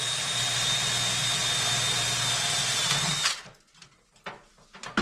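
Cordless drill running steadily with a constant high motor whine, drilling a small 1/8 to 3/16 inch hole through a mounting bracket into a vintage swamp cooler's vent. It stops about three and a half seconds in, and a few knocks and clicks follow, the loudest a thump near the end.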